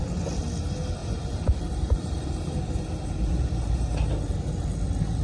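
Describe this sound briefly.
Cat 323GC hydraulic excavator working, its diesel engine running steadily.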